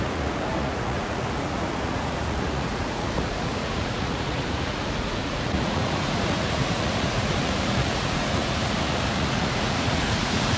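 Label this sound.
waterfall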